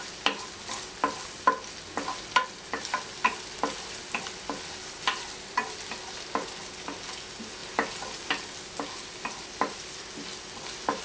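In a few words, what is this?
frying pan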